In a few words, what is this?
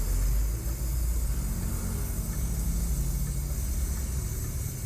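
brazing torch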